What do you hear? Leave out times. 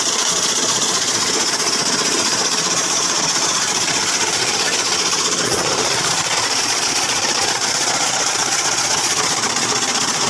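Four-blade chaff cutter (toka machine), driven by a 5 HP electric motor, running steadily while it chops green fodder stalks into silage: a continuous dense whirr with a strong hiss.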